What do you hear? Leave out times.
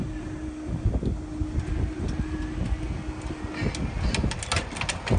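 Level crossing barriers rising.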